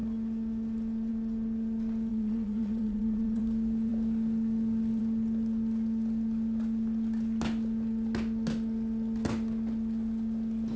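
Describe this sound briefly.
Hydraulic waste press's power unit running with a steady, even hum.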